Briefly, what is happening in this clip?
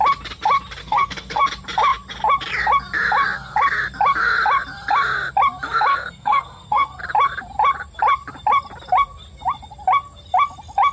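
White-breasted waterhen calling.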